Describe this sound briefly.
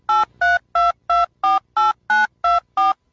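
Touch-tone phone keypad dialing.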